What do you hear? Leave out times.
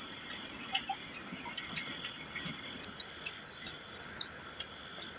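Insects in forest undergrowth buzzing with one steady, high, even tone, with a few faint clicks over it.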